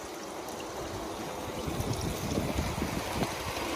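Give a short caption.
A G scale model freight train running with its locomotive sound unit switched off: a steady mechanical whir of motor and gears, with wheels rolling on the rails.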